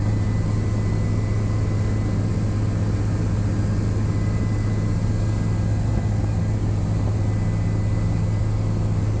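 Helicopter cabin noise in flight: a loud, steady low drone from the rotors and engine with a faint steady high whine over it, unchanging throughout.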